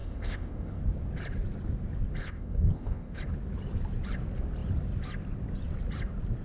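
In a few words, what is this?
boat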